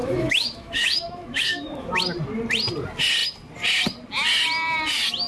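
Sheep and goats of a moving flock bleating, with quavering calls about four and a half seconds in and again at the end. Over them runs a string of short, sharp rising calls, about two a second.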